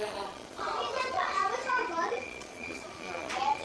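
Children's voices talking and playing in the room, not clear enough to make out words.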